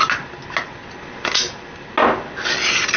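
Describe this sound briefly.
Steel parts of an Ingram MAC-10 submachine gun being handled during field-stripping.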